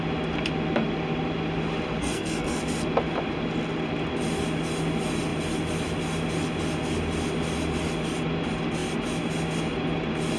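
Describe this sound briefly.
Airbrush spraying paint, a steady hiss of air and paint, laying down a base coat on a crankbait.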